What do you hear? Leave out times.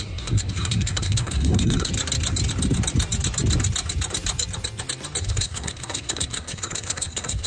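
A motor engine running.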